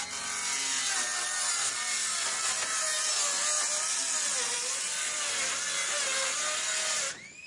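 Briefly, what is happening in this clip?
Circular saw cutting through a plywood sheet along a clamp-on straight-edge guide. The motor starts abruptly and its whine dips slightly under load during the cut.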